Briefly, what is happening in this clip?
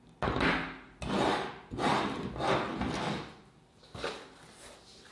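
Metal Independent skateboard trucks being picked up, turned over and set down on a tabletop: a series of clunks and scrapes.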